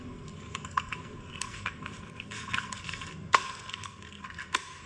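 Irregular clicks and scrapes as a bamboo stick is worked against a live mud crab's shell and the crab's legs move on a plastic tray. Two sharp, louder clicks come near the end.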